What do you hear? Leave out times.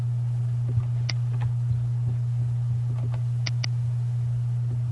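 Steady low electrical hum, with computer mouse button clicks over it.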